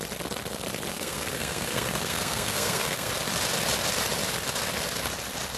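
Funke Silvery Flower firecracker's fountain head spraying sparks with a steady rushing hiss that swells a little over the first couple of seconds: the fountain stage that precedes the firecracker's bang.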